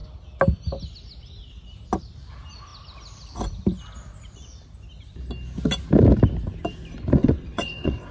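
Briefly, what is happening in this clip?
A large kitchen knife chopping through mushrooms and potatoes onto a thick wooden cutting board.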